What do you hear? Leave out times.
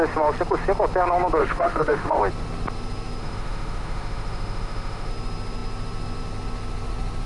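Steady cabin drone of a Robinson R66 helicopter in cruise, its turboshaft engine and rotors running evenly with a faint steady whine.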